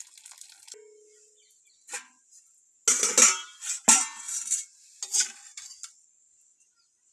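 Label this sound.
ladle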